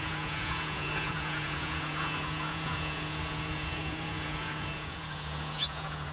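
Motor-driven wood lathe running steadily with a wooden bowl spinning on it, a constant low hum under a steady whir. One short sharp click about five and a half seconds in.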